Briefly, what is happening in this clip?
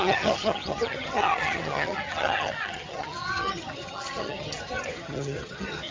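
Several voices shouting and calling out at once on an outdoor football pitch, overlapping and unclear.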